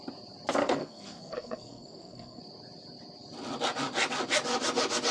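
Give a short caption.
Hand sanding of a small piece of wood with sandpaper.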